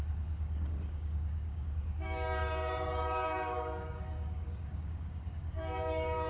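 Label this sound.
train horn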